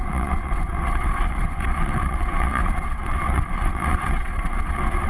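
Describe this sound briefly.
Steady wind rush over a GoPro in its housing on a bicycle coasting fast downhill, with tyre and road noise under it.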